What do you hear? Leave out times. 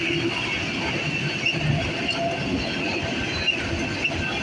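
Freight train of autorack cars rolling steadily past: a continuous rumble and rattle of steel wheels on rail, with a faint high wheel squeal running under it and a few sharp clicks as the wheels pass over rail joints.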